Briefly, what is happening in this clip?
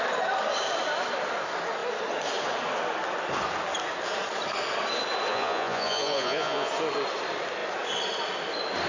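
Busy table tennis hall: celluloid-plastic balls clicking off bats and tables at many tables at once, with short high squeaks and a steady murmur of voices ringing in the large room.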